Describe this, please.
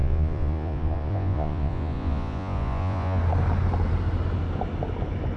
Sound effects > Vehicles
Sound recording of a car passing by and driving over a swinging concrete slab. Recording done next to Hervannan valtaväylä, Hervanta, Finland. Sound recorded with OnePlus 13 phone. Sound was recorded to be used as data for a binary sound classifier (classifying between a tram and a car).
Finland, Field-recording